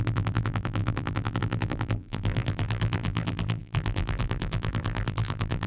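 A hammer rapidly striking the plastic case of a USB AC adapter, about ten sharp blows half a second in three runs with brief pauses, to crack open its ultrasonically welded seam.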